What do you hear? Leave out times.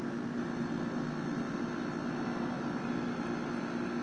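A steady mechanical hum that holds one low pitch with fainter higher tones above it, unchanging throughout.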